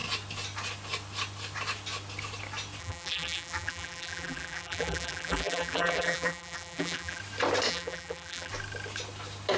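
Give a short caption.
Small metal clicks, taps and scrapes from hands working on the tinplate boiler of a Gem toy marine steam engine as it is filled and closed.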